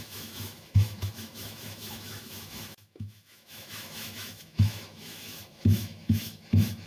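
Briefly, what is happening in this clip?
Paratha dough being pressed and rolled out with a wooden rolling pin on a floured stone counter.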